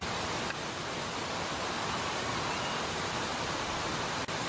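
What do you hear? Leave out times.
Tall waterfall cascading over rock: a steady, loud rush of falling water.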